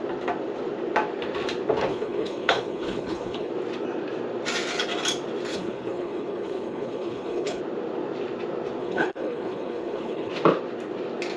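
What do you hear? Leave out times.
A steady mechanical hum, like a small motor running.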